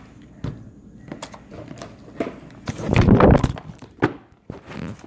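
Small clicks and knocks of handling, then a loud rustling clatter about three seconds in, followed by one sharp knock, as the propped-up phone recording it falls over.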